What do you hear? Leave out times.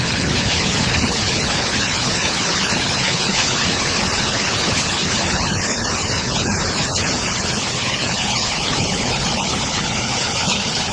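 Heavy hailstorm.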